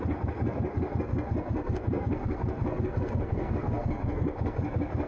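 Small fishing boat's engine running at low speed, with an even beat of about five pulses a second.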